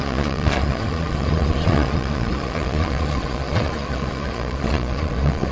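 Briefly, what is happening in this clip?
Labrie Expert automated side-loader garbage truck on a Crane Carrier chassis at work.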